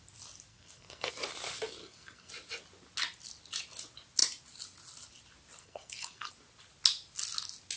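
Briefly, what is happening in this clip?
Close-up eating of fried chicken and fries: irregular soft crunches and bites with chewing between them, a few of them sharper and louder.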